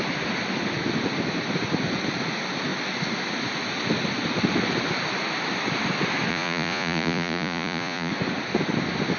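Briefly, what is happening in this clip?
Ocean surf washing up on a sandy beach: a steady rush of breaking waves and foam running up the sand.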